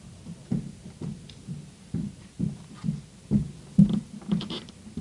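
A string of dull, low thumps and knocks, about two a second and uneven in strength, picked up by a desk microphone. A few crisp, papery clicks come near the end.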